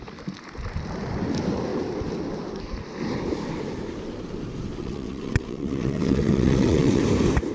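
Wind buffeting the microphone over the wash of surf on a beach, swelling in strength, with one sharp click about five and a half seconds in; the noise drops away suddenly near the end.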